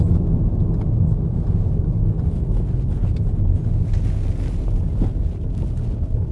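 A passenger van driving past on a country road, heard as a steady low rumble mixed with wind on the microphone, growing a little fainter near the end as it moves away.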